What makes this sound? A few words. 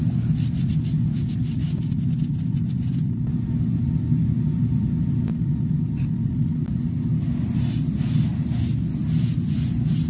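airbrush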